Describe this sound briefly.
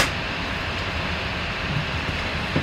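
Plastic card sleeve and rigid top loader being handled with gloved hands: a few short plastic clicks and taps.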